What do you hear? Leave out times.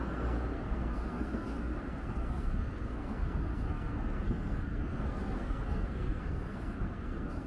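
City street traffic noise.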